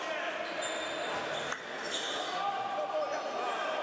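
Futsal ball being kicked and bouncing on a sports-hall floor, with one sharp kick about two seconds in, among players' voices echoing in the hall.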